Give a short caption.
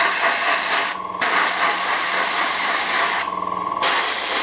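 Airbrush spraying paint.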